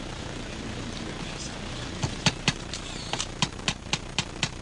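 A small hammer tapping a commemorative nail into a wooden flagstaff: about a dozen light, sharp taps starting about two seconds in, settling into an even rhythm of about four a second.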